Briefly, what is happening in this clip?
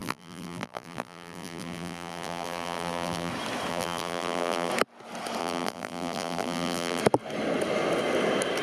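Jet airliner engines running with a faint high whine, their noise swelling louder, mixed with the hiss of heavy rain and wind. The sound is broken by many brief crackling cutouts.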